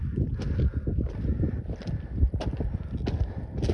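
Footsteps on a loose, rocky trail: an irregular run of crunches and scrapes of shifting stones underfoot, with sharp clicks of rock striking rock.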